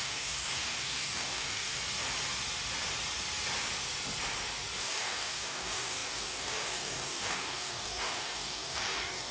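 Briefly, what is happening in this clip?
Steam locomotive standing with steam hissing out of it.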